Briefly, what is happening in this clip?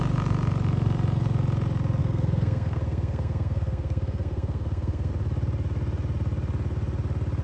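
Two-wheel hand tractor (Cambodian 'iron cow') with a single-cylinder diesel engine, running steadily under way.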